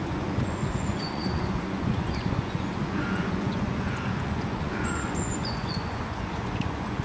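Short, thin, high bird call notes recur every second or two over a steady low rumble of background noise.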